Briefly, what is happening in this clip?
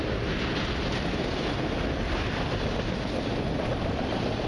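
Enclosed autorack cars of a long freight train rolling past close by: steel wheels running on the rails, a steady, unbroken rumble.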